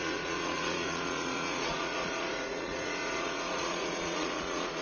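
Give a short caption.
A 700 W bench polishing machine running steadily with a shell casing pressed against its spinning wheel, a rubbing hiss over the motor's hum.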